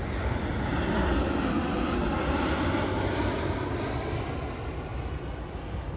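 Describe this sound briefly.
Airplane passing overhead.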